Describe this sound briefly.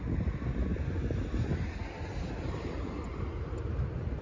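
Outdoor city street noise picked up on a handheld phone while walking.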